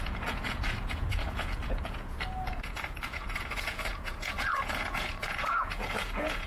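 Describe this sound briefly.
Hens pecking dry cat food out of a plastic bag on pavement: rapid, irregular tapping and crackling of beaks on kibble and plastic.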